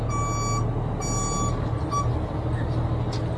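Heavy truck's reversing alarm beeping twice, about a second apart, with a short third beep near the two-second mark, over the steady low running of the truck's diesel engine as the rig backs up with its lowboy trailer.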